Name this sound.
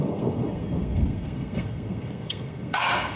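ambience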